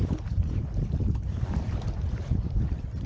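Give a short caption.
Wind buffeting the microphone, with water splashing and lapping as a double-bladed paddle strokes beside an inflatable packraft.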